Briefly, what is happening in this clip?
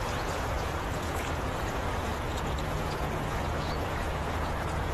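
Shallow river flowing over a gravel bed: a steady, even rush of water, with a steady low rumble underneath.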